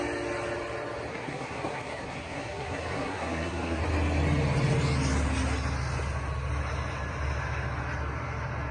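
North Carolina passenger train passing close by: the tail of its horn dies away in the first second, then the steady rumble of the coaches' wheels on the rails. A diesel locomotive's hum swells about four to five seconds in as the rear locomotive goes by, then the sound eases off as the train moves away.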